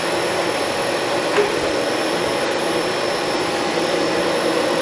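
Milling machine spindle running steadily at a slow reaming speed of about 450 RPM, driving a reamer through the valve guide bore of an aluminium cylinder head. A light tick comes about one and a half seconds in.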